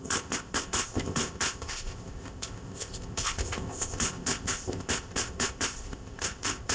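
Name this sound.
nail gun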